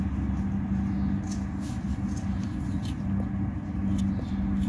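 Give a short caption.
Steady low mechanical hum with a rumble beneath it, with faint short high ticks scattered through it.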